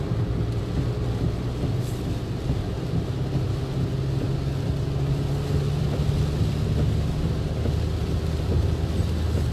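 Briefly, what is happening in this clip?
Car interior noise while driving on a rain-soaked road in a downpour: a steady low rumble of engine and tyres, with the hiss of tyre spray and rain on the car.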